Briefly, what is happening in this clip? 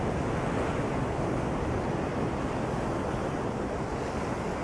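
Ocean surf on a sandy beach: a steady rush of waves breaking and washing up, with a wave now and then breaking a little louder.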